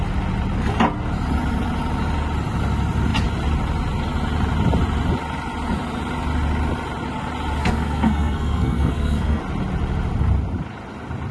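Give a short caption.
Infront YFE20 mini excavator running, its engine note rising and easing as the hydraulics move the boom and arm.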